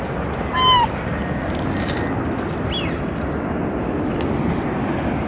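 A cat gives one short, high meow about half a second in, over a steady low outdoor background noise.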